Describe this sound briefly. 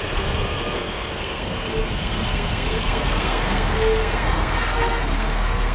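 Koleje Dolnośląskie SA135 diesel railcar running into the platform with a thin steady whine as it slows.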